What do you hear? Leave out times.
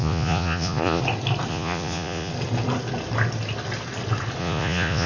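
Thick chicken curry gravy simmering faintly in a pan, with a few soft pops scattered through, over a low steady hum.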